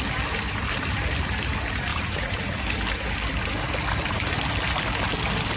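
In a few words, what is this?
water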